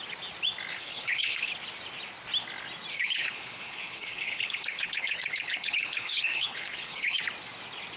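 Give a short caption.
Birds singing: scattered chirps and whistles.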